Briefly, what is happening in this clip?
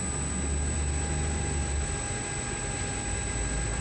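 Tauring Delta 50 three-roll angle bending machine running: its drive hums low and changes pitch in steps as the rolls turn, over a steady high whine, with a few clicks.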